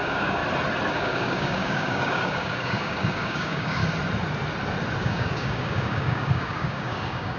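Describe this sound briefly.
A Bogestra M-type narrow-gauge tram passing close by.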